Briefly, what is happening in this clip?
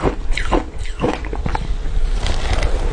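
Close-up crunching and chewing of mouthfuls of matcha-dusted shaved ice, a dense, irregular crackle of ice breaking between the teeth.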